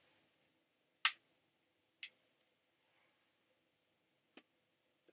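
Two short breathy hisses from the woman, about a second apart, then two faint clicks near the end over quiet room tone.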